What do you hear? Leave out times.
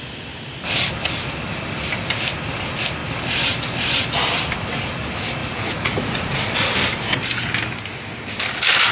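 Pencil sketching on paper.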